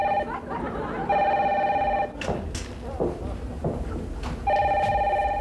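A telephone ringing in three bursts of about a second each: a two-tone warbling trill. The first burst ends just after the start, the second comes about one and a half seconds in, and the third comes near the end. A few short knocks fall between the rings.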